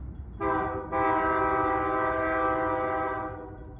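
Diesel locomotive air horn sounding a chord of several notes: one short blast, then a long blast of over two seconds that fades away. A low locomotive rumble runs underneath.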